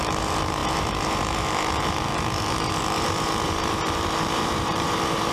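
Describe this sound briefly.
A winged champ kart's engine running at racing speed, heard from on board. Its pitch holds steady and the level is constant and loud.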